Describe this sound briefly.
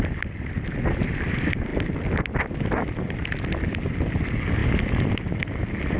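Wind rushing over the camera microphone as a mountain bike descends fast over rough gravel and dirt, with the bike rattling and many sharp knocks from the tyres and frame hitting bumps and stones.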